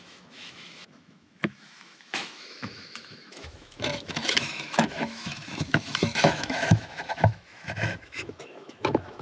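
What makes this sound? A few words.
impact driver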